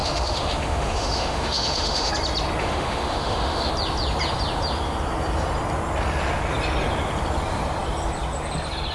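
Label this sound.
birds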